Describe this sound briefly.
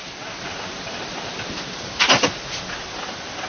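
Wooden toothpick scratching dried white glaze off a terracotta ornament in short scratchy strokes, with scattered light clicks.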